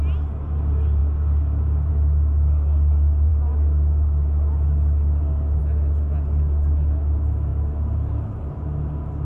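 A loud, steady deep rumbling drone with a few fainter steady tones above it.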